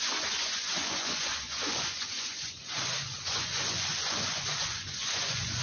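Large plastic garbage bag rustling and crinkling irregularly as a cardboard box is worked into it and handled. A low steady hum joins about halfway through.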